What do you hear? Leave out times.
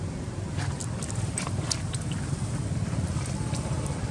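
Outdoor ambience.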